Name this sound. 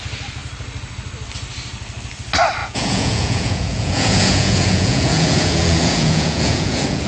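minibus engine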